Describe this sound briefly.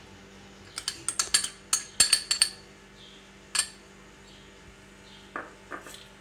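A spoon clinking and scraping against small ceramic bowls as spices are tipped into a plastic tub of chicken.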